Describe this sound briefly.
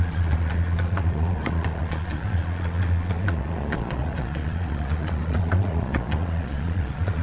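15-inch-gauge miniature railway coaches rolling past close by: a steady low rumble with frequent sharp clicks of the wheels on the rails.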